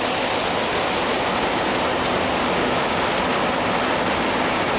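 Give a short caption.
John Deere combine harvester with a Fantini 12-row sunflower header running while harvesting sunflowers: a steady, even rushing noise of engine and machinery.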